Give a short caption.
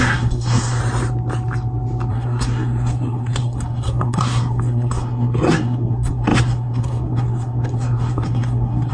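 Close-up chewing and biting of roasted turkey leg and rice, with scattered wet smacks and clicks of a spoon.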